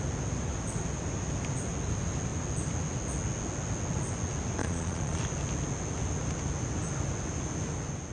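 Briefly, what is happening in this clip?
Insects singing.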